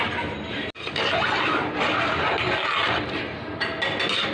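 A ladle stirring rice in a metal pot of boiling liquid, scraping and knocking against the pot with a few sharp clinks. The sound cuts out briefly about a second in.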